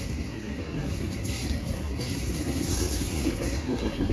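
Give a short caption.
A freight train's steel wheels rolling past over the rail joints in a steady rumble and clatter, with a few brief high wheel squeals.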